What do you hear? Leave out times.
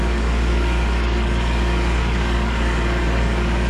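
Kubota L4701 compact tractor's diesel engine running steadily under load while it pushes snow, a constant low drone.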